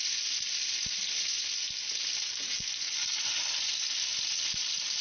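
Hot vegetable oil sizzling steadily in a frying pan as bubble and squeak potato cakes go in to fry, with a few soft knocks.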